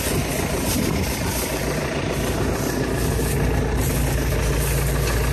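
John Deere 6120M tractor engine running steadily, a low even hum.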